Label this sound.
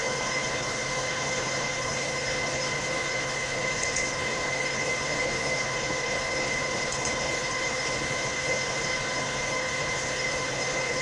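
electrical hum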